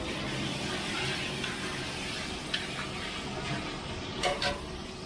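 Chopped aromatics dropped into hot oil in a large steel wok, sizzling as they are stirred with a metal ladle. A few light clinks of the ladle against the wok come about 2.5 and 4.5 seconds in, over a steady low hum.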